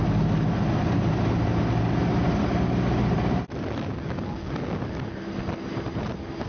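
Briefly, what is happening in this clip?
Engine and road noise heard from inside a moving vehicle.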